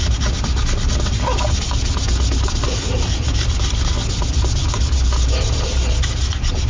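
Paper towel damp with rubbing alcohol rubbed back and forth over the aluminium battery tray of a 13-inch MacBook Pro, wiping off leftover battery adhesive residue, a steady scrubbing.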